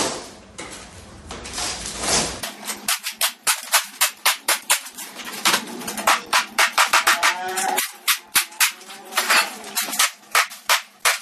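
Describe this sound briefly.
A flat-screen TV being smashed with a heavy hand tool: crashes of breaking glass and plastic with heavy blows.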